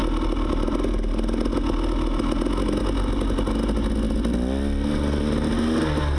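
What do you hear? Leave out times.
Dirt bike engine running as the bike rides slowly along a wet, muddy trail.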